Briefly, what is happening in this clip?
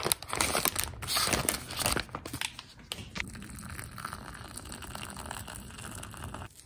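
Plastic food packaging being handled, torn open and crinkled. It starts with a quick run of sharp clicks.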